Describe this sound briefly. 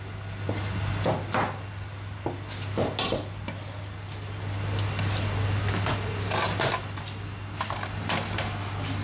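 Knife knocking on a wooden cutting board at irregular intervals while fruit is cut, over a steady low hum.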